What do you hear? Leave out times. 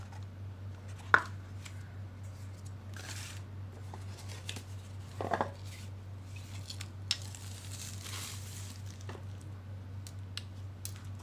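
Handling noise as a plastic dash cam, its mount, cable, box and paper manual are picked up and set down on a tile floor: scattered light taps, clicks and paper or cardboard rustles.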